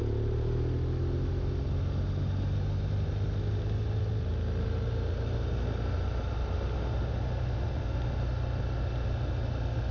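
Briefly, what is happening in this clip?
BMW R1200GS flat-twin boxer engine running under way, with wind rushing past the windshield-mounted microphone.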